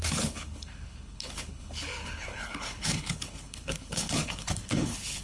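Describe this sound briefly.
Cardboard shipping box being opened by hand: packing tape picked at and torn, cardboard rustling, with a few scattered knocks against the box.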